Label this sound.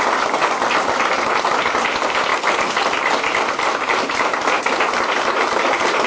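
applause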